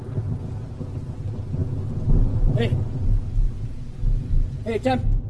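Heavy rain falling steadily, with a low, rolling rumble of thunder underneath.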